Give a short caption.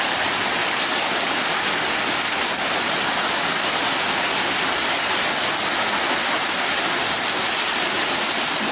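Steady rushing of sea water washing over rocks and into narrow sea caves, swelling and easing slowly.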